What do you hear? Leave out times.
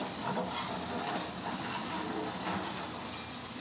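Hyundai R230 crawler excavator's diesel engine running steadily under load while the bucket scrapes and knocks through broken rock.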